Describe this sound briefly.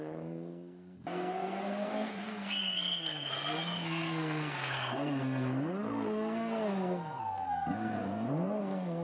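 Rally cars driven hard, first a Mitsubishi Lancer Evolution: engines revving up and dropping back again and again through gear changes and corners.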